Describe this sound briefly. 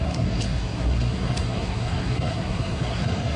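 Steady low background rumble, with a few faint light clicks as a small nail-polish bottle is handled.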